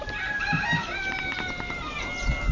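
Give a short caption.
A rooster crowing.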